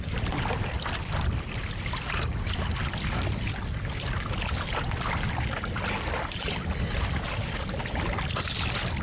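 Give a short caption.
Wind buffeting the microphone in a steady low rumble, with choppy water splashing against a kayak as it is paddled across rough loch water.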